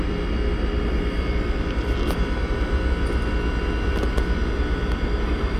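Boekel Scientific Rocker II (model 260350) laboratory platform rocker running, its motor and rocking drive giving a steady low hum with a few faint ticks.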